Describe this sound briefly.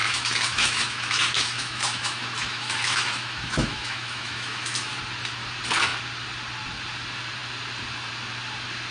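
Foil trading-card pack wrapper crinkling and tearing as it is opened by hand.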